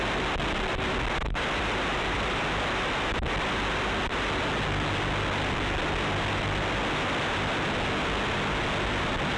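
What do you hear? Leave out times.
Loud, steady static-like hiss with low droning tones underneath, the audio of an Eachine E013 micro quadcopter's onboard FPV camera and video link in flight, its small motors and propellers droning under the hiss.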